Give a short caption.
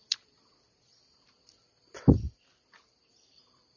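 Steady high-pitched drone of forest insects.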